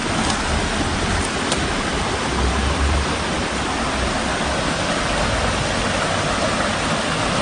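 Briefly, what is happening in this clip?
A rocky river rushing over small rapids and cascades: a steady hiss of running water.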